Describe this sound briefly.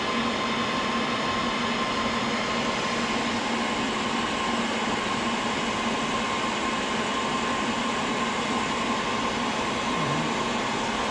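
Magnetic drill motor of a homemade line-boring rig running steadily with a constant whine as its boring bar cuts an excavator pin hole.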